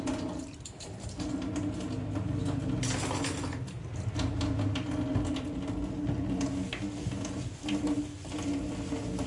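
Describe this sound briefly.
Tap water running into a stainless steel sink under a steady low hum, with scattered clicks, knocks and scrubbing as hands rinse cutlery, squeeze a sponge and wipe the steel basin.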